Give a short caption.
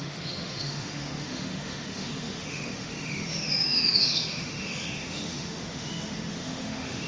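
White-rumped shama giving an unusual repeated call.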